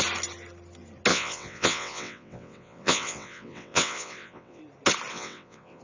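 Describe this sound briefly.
Gunshots from an AR-style pistol-caliber carbine.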